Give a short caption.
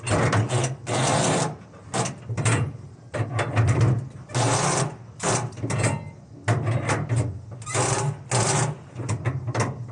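Flatbed trailer strap winch being cranked tight with a winch bar.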